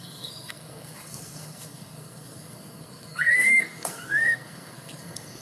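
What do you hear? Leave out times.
Newborn long-tailed macaque crying.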